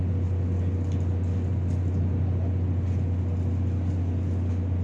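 Tugboat's diesel engine running steadily alongside, a deep constant drone.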